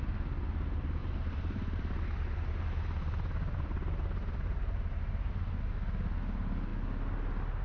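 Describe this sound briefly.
A steady low rumble, like a running engine, that carries on without a break.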